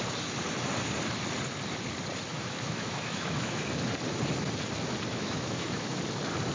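Steady crackling hiss of a slowly advancing pahoehoe lava toe, its cooling glassy crust cracking as the hot interior pushes it forward.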